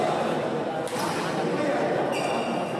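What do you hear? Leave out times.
Doubles badminton rally in an echoing hall: repeated sharp racket hits on the shuttlecock and players' footsteps on the court, with voices in the background.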